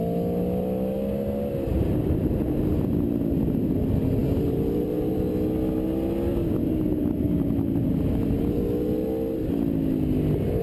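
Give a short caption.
Aprilia Tuono V4R's V4 engine at riding speed, heard from on board, its pitch rising and falling repeatedly with the throttle through a run of bends. A dense rush of wind noise lies under it.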